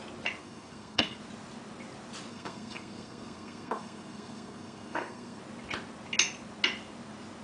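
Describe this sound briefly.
Wooden rolling pin rolling dough on a countertop, with scattered wooden clicks and knocks as the pin and its handles are set down, lifted and shifted.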